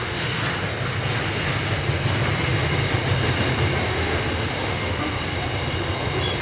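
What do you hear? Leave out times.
Container wagons of a long intermodal freight train rolling past: a steady rumble of steel wheels on rail with a thin high ringing from the wheels.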